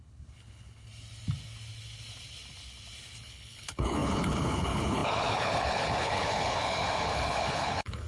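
Canister backpacking stove being lit: a faint hiss and a click, then about four seconds in a sharp pop as the burner catches, and the lit burner runs with a loud steady rushing hiss. Near the end it cuts to a quieter steady hiss.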